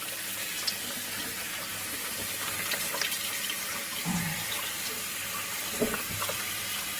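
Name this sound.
water tap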